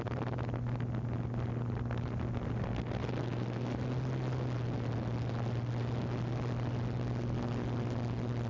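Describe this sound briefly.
Camera drone's motors and propellers humming steadily in flight, a low even hum over a rushing hiss.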